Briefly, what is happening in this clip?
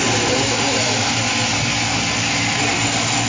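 Sheep-shearing handpiece on an overhead-drive shearing plant running steadily as it cuts through a sheep's fleece, a constant mechanical drone with a steady hum.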